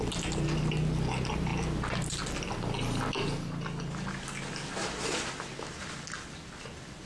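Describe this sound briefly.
Close-miked biting and chewing of crispy fried chicken coated in chili sambal.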